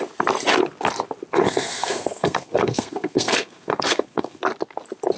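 Hands stirring a bucket of carp bait made of crumbed and whole boilies, sweetcorn and dead maggots, giving many short, irregular strokes.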